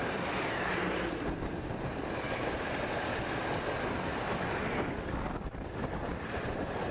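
Bajaj Pulsar 220F motorcycle riding at speed: a steady, loud rush of wind on the microphone mixed with engine and road noise.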